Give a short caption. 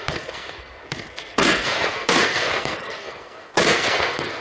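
Tropic Fire 'Black Queen' 24-shot firework cake firing shot after shot.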